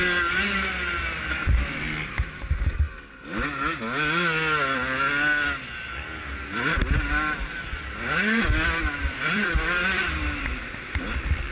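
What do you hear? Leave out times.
Honda CR125 two-stroke motocross engine revving hard and falling back again and again through a lap, its pitch rising with each burst of throttle and dropping at each shift or lift.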